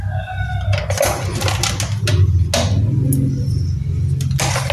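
A rooster crows once in the background at the start. This is followed by scattered sharp clicks and knocks from handling parts around the fridge compressor, over a steady low hum.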